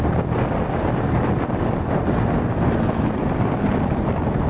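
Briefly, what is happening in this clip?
Keeway K-Light 202 motorcycle engine running at a steady cruising speed, mixed with heavy wind rush on the microphone.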